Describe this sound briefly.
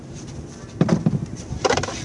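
Irregular knocks and clatters of gear and hands against a small boat's hull and gunwale, about eight in all.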